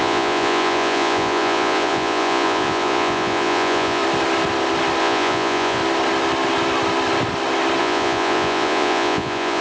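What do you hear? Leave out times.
Motorboat engine running steadily at towing speed, a constant drone over a rush of wind and water noise.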